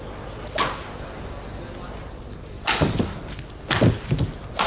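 Badminton rally: four sharp racket strikes on the shuttlecock, the later ones coming about a second apart, with lighter thuds of footwork on the court between them.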